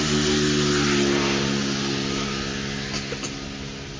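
A motor vehicle engine running with a steady hum, joined by a hiss that swells about a second in and slowly fades, as of a vehicle going by on the wet road.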